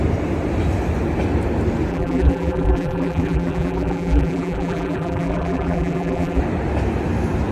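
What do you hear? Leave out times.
Passenger coaches of an express train rolling past on the track: a steady rumble of wheels on rail with occasional sharp clicks.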